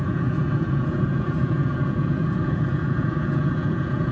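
Steady low motor hum and rumble with a few constant higher tones, from the Pit Boss 700FB pellet grill's fan running while the grill cooks.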